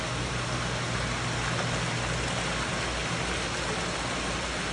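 Steady rush of flowing, aerated water in fish-rearing tanks over a low, constant machinery hum.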